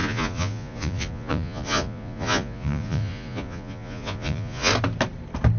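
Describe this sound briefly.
Trading cards being handled and sorted by hand: irregular clicks and taps as cards are flicked through and set down, over a faint steady low hum.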